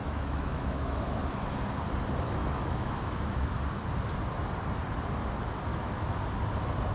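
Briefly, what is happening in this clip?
Steady road traffic noise, the continuous hiss and hum of cars passing on a highway.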